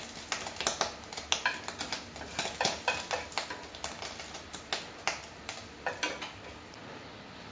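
A cooking utensil clicking, tapping and scraping against a frying pan as fried eggs are worked in it, with irregular sharp ticks that die away about six and a half seconds in.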